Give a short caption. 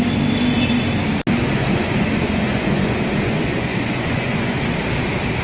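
Busy road traffic on wet asphalt: motorbike, car and bus engines running steadily, with tyres hissing on the wet road.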